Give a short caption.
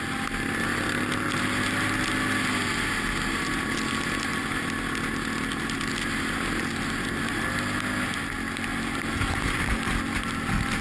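Quad bike (ATV) engine running under way, its note rising and levelling off several times as the rider speeds up, over a steady rush of wind on the microphone.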